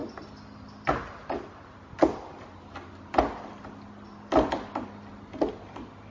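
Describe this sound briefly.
A brown bear rhythmically pushing down on a long fallen branch with a front paw.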